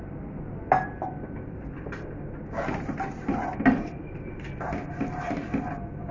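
A plastic spatula stirring and scraping granulated sugar and water in a nonstick pan, dissolving the sugar for syrup. A sharp knock comes about a second in, and a run of uneven scrapes and clatters follows from about three seconds in.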